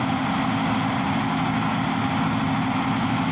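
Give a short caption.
Two John Deere T560 combine harvesters and a tractor running together while the combines unload grain into a trailer, giving a steady machinery drone with a constant higher whine.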